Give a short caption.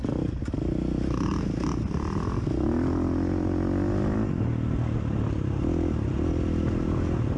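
Off-road dirt bike engine on slow, technical rocky trail, its revs rising and falling over and over as the throttle is worked, with scattered knocks and clatter from rock contact.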